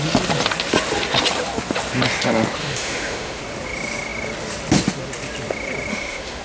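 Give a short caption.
Scattered knocks and clicks of handling and movement, with faint voices in the background.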